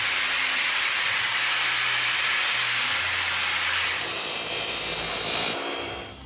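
Power tools working metal: a handheld power tool running against metal, then an abrasive chop saw cutting through metal tube, louder and hissier from about three and a half seconds in. The cutting stops about six seconds in.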